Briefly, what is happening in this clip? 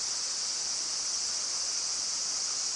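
Steady high-pitched chorus of autumn insects such as crickets, over an even low hiss.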